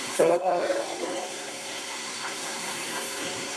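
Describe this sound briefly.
Steam locomotive at close range: a steady hiss of escaping steam carrying several sustained high tones.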